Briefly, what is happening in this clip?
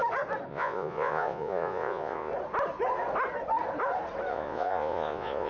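Many kennelled dogs barking and yelping at once, a constant overlapping chorus of short barks and yips.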